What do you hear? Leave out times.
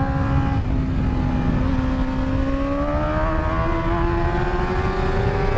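Sport motorcycle engine running at high revs while riding.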